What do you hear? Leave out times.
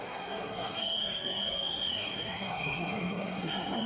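Long, shrill whistles at a football match, just after a goal.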